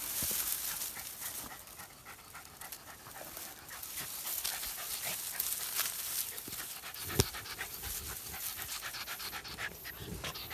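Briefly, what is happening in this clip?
Dog panting quickly and steadily, a rapid regular rhythm of breaths that comes and goes in strength.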